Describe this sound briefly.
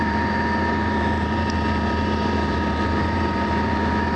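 Cabin noise of a Eurocopter AS332 Super Puma twin-turbine helicopter in flight: a steady drone with several high whining tones held constant over it.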